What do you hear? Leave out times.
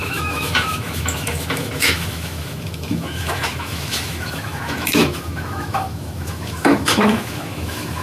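A few faint knocks.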